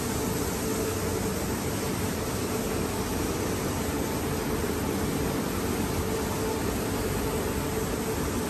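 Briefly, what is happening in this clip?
Automatic tunnel car wash running: high-pressure water jets spraying the car's sides and wheels, a steady hiss over a constant machine hum.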